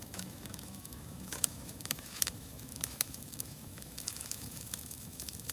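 Wood campfire of split kindling catching, crackling with scattered sharp pops.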